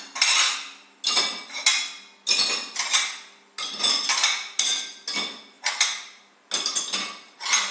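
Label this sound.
dishes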